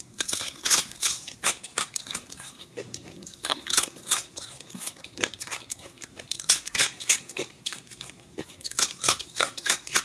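Close-up crunchy chewing of crispy french fries, a rapid run of sharp crunches starting about half a second in, sped up to double speed.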